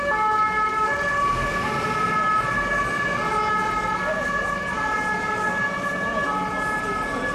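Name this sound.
siren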